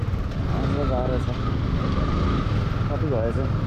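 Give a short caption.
Motorcycle engine running while riding in city traffic.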